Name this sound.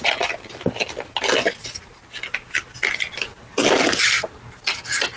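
handling noise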